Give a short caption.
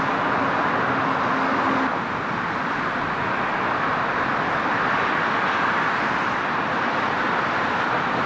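Steady outdoor background noise like distant road traffic.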